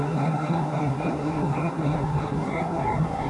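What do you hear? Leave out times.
Steady rush of airflow inside a glider cockpit, with an audio variometer beeping rapidly.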